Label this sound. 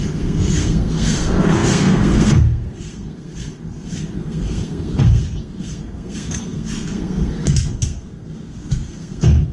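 bird pecking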